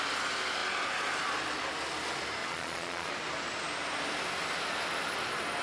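Street traffic: a motor vehicle running past close by as a loud, steady rush, with a faint high whine rising and falling over the last few seconds.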